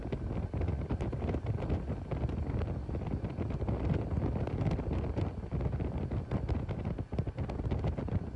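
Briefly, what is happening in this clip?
Cabin noise of an SETC AC sleeper coach at highway speed: steady engine and road noise, with frequent rattles and knocks from the bus body.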